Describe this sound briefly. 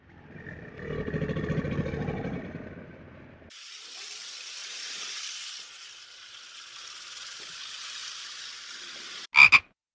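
Frog croaking.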